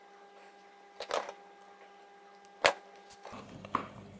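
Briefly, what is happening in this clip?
Handheld hot-air rework tool blowing.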